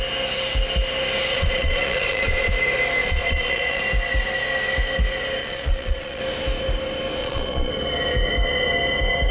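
Low, heartbeat-like double thumps, about one pair a second, over a steady hum and high ringing tones, with helicopters passing overhead near the end.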